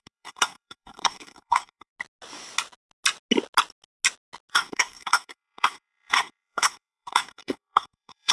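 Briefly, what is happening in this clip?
Mouth sounds of someone chewing soft salty liquorice candy.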